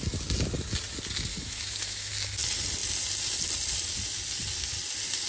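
Chicken drumsticks sizzling on the hot grate of a portable gas grill as they are turned with tongs; the sizzle grows louder about two and a half seconds in.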